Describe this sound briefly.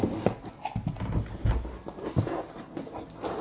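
Plastic shrink wrap crinkling and tearing as it is stripped off a cardboard box, with irregular knocks and thumps of the box being handled.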